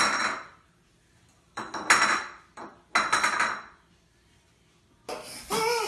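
A ceramic food bowl scraping and clattering on a tile floor as a cat pushes it with its head, three times, each with a light ringing.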